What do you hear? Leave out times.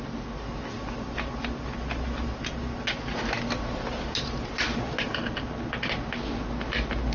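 Irregular small clicks and taps of a screwdriver against the plastic housing and parts of an old pressure rice cooker being taken apart.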